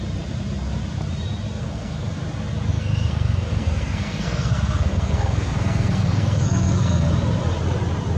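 A low rumble of a motor vehicle passing in the background, growing louder from about two and a half seconds in and easing near the end.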